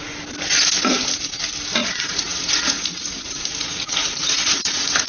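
Sliced onions dropped into hot oil in a clay kadai, which starts sizzling loudly about half a second in, while a ladle scrapes and stirs them against the pot.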